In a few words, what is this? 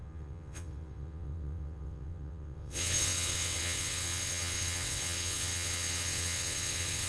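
faucet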